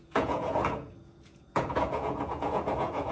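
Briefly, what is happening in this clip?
Spatula stirring and scraping penne coated in beet purée around a small frying pan, in three rubbing, scraping bursts.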